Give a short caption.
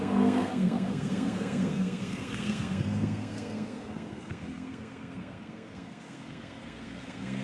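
Road traffic passing close by: cars, a box truck and a jeepney driving past, their engines growing louder as each one nears and fading as it goes, several times over.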